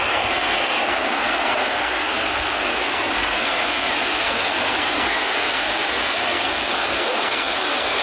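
Small sea waves washing onto a flat sandy beach: a steady hiss of surf.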